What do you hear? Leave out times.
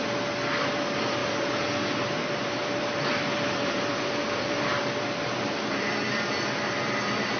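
A 5-axis CNC mill-turn machine rough-milling a Ti-6Al-4V titanium blisk with a ball end mill under flood coolant. It makes a steady whir and hiss from the spindle, the cut and the coolant spray.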